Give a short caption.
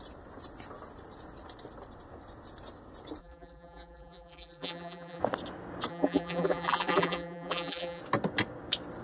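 Metal socket and wrench clinking and tapping against engine bolts and parts while trying to fit a bolt.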